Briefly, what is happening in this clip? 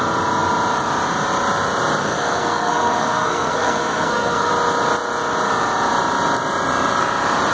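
Large commercial air-conditioning equipment running in its mechanical room: a steady, loud machine drone with several held tones riding on it.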